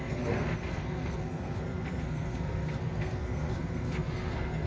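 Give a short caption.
Steady low background hum with a faint steady tone. Over it come faint light ticks and scratches of a plastic wide-tooth comb being worked through thick 4c hair.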